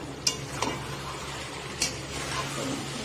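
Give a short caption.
A metal spatula stirs and scrapes chicken pieces frying in an aluminium kadai, with a steady sizzle and frequent short clinks against the pan.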